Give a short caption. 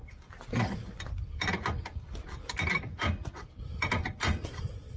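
Ratchet spanner clicking in irregular runs as a nut is tightened on the van's front suspension.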